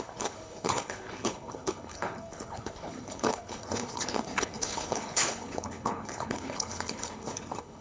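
Biting and chewing crispy deep-fried duck, its bones fried hard enough to be eaten: irregular sharp crunches, the loudest about half a second in.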